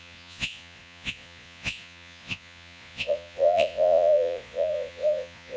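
Spotted dove cooing: a run of about six short, throaty coo notes in quick rhythm through the last three seconds. Before and under it come sharp, evenly spaced clicks, about every 0.6 s, seven in all.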